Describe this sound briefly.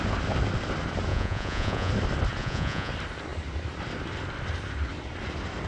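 A long string of railroad tank cars rolling steadily past: a continuous rumble of steel wheels on the rails, with clacks as the wheels cross rail joints.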